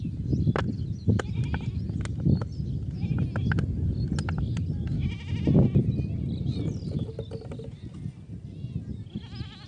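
Livestock bleating, once about halfway through and again near the end, over a steady low rumble of wind on the microphone. Sharp clicks of a plastic bottle being handled come in the first half.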